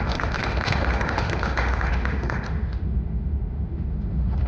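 Brief applause from a small audience, a few people clapping for about three seconds and then dying away.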